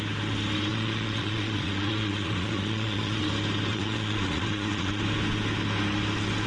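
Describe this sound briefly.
Ford TW-30 tractor's turbocharged six-cylinder diesel running steadily under load, pulling a New Holland 4860S big square baler, with a deep hum that grows steadily louder as the tractor comes closer.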